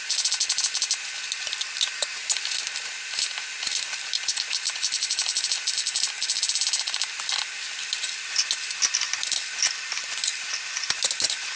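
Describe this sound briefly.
Chef's knife chopping a carrot on a wooden cutting board.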